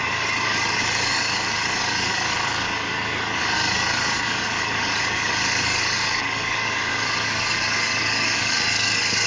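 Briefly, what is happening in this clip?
Carlton SP4012 stump grinder running steadily at working speed, its cutter wheel grinding into a stump.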